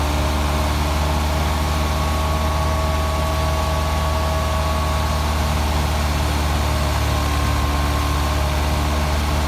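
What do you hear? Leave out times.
Ford 3610's three-cylinder diesel engine running steadily under PTO load, driving a wheat thresher that whirs along with it; a steady deep hum with a faint higher whine.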